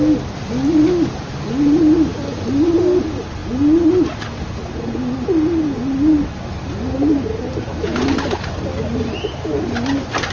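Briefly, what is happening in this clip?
Domestic pigeons cooing.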